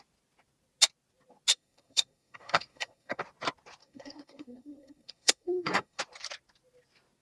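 Sharp plastic clicks and crinkles as a small plastic toy doughnut cart is worked loose from its clear plastic packaging tray. A few isolated clicks come about a second in, then a denser run of clicking and rustling through the middle.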